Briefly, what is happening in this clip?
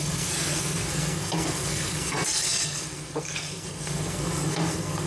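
Shrimp and sauce sizzling in a nonstick frying pan on a gas stove as the pan is tossed and stirred, with scattered clicks and knocks of pan and utensil.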